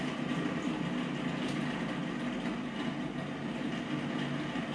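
Food processor switching on and running steadily, its blade chopping cold butter pieces into flour and sugar to give a sandy shortcrust mix.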